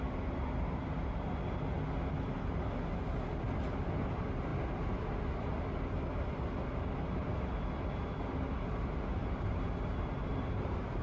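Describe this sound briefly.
Driverless electric metro train running through a tunnel, heard from inside the carriage.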